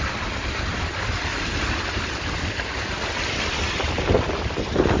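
Wind blowing across the microphone by the sea: a steady rushing noise with a low, buffeting rumble.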